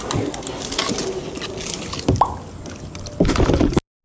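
A small plastic kayak being paddled and handled: scattered light knocks and clicks, a short high squeak about two and a half seconds in, and a louder rush of noise near the end.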